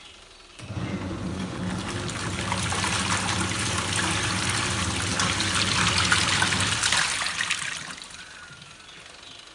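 Godrej twin-tub washing machine's wash tub agitating: the pulsator motor starts with a hum about a second in and churns soapy water and clothes, then winds down to a pause near the end, the start-stop rhythm of a semi-automatic wash cycle.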